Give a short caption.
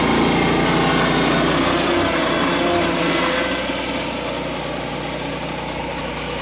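Lucas swing-blade portable sawmill's Kohler Command PRO engine running slow.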